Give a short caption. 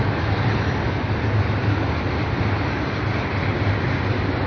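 Double-stack container freight trains rolling by: a steady rumble of wheels on rail, with the tail of one train passing at ground level while another rolls across the elevated steel flyover.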